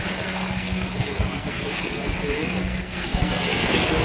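Sea water lapping and washing around in the shallows, with wind noise on the microphone and a steady low hum underneath.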